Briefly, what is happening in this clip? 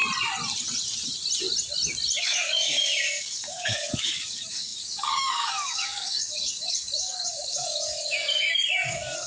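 Birds chirping and calling, several at once: rapid high chirps run throughout, with lower, repeated calls coming and going.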